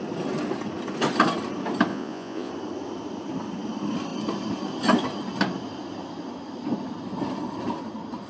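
Tram running along its rails: a steady running noise broken by several sharp clacks, the loudest about one and a half seconds in and about five seconds in, easing off near the end.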